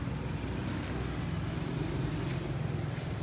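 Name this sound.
vehicle engine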